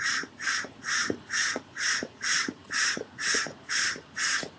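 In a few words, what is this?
tobacco pipe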